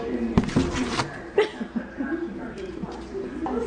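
Talking in the room, with a few quick knocks and bumps on cardboard in the first two seconds, like a cat moving about inside a closed cardboard carton.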